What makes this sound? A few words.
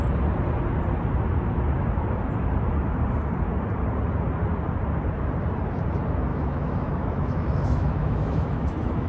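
ambient noise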